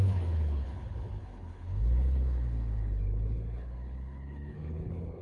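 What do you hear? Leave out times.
Ford Focus ST225's turbocharged five-cylinder engine with an aftermarket exhaust, revved in a series of quick blips that rise and fall in pitch. Between bursts it settles to a lower, steadier run.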